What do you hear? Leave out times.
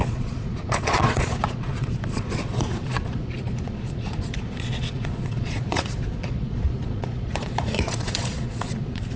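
Cardboard, paper and foil packaging of an iHealth COVID-19 rapid antigen test kit being handled and unpacked: irregular rustling, crinkling and light taps.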